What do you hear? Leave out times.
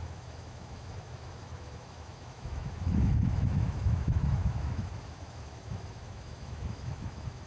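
Crickets chirping in a steady, high, pulsing trill, with low gusts of wind buffeting the microphone a few times.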